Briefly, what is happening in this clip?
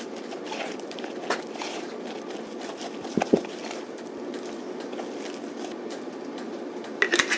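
Fork and spatula clinking and scraping against a glass mixing bowl while an egg and flour are mixed into mashed sweet potato.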